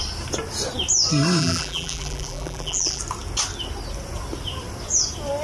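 Small birds chirping now and then, short high chirps that drop in pitch, with a brief low vocal hum about a second in. Near the end a rooster starts a long crow.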